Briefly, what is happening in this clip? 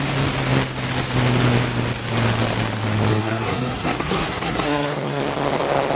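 Parkzone T-28 RC plane's electric motor and propeller, heard up close from the onboard camera with wind rushing over the microphone.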